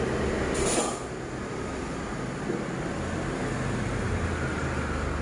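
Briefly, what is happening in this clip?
Street traffic outside an open shopfront: vehicle engines humming as they pass, swelling and fading.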